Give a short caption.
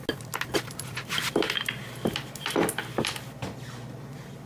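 Light knocks and clinks of a wooden rolling pin and a drinking glass being handled on a wooden pastry board.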